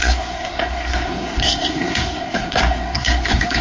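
Irregular light clicks and taps from handling an amplifier reverb footswitch's metal switch plate, its housing and wiring during a continuity check.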